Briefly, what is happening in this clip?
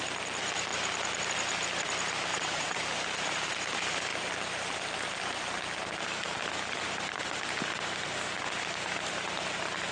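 Rain falling on the ground and garden foliage: a steady hiss filled with a dense patter of drops.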